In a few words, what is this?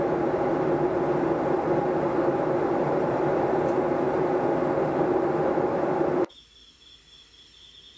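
airliner cabin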